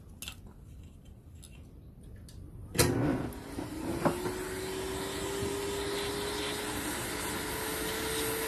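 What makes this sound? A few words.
heat gun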